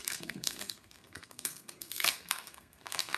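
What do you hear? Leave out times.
Foil wrapper of a Pokémon trading-card booster pack crinkling in sharp, irregular crackles close to the microphone as it is handled and torn open.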